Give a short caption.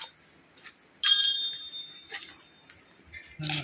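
Steel brake drum on a BharatBenz truck's rear hub being worked into place by hand. There are soft scraping knocks.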